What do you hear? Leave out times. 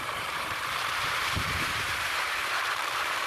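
Rush of wind over the microphone of a moving open vehicle, a steady hiss with irregular low buffeting gusts, over vehicle engine and road noise.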